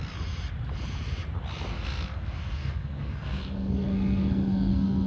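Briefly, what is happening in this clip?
Seagulls calling, a run of short harsh squawks.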